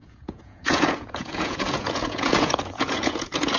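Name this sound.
plastic toys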